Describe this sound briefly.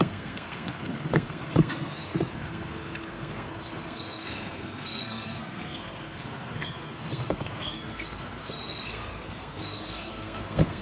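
Insects droning in a steady, high, even buzz.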